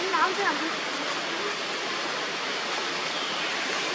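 Steady hiss of outdoor background noise, with a brief voice-like sound about half a second in.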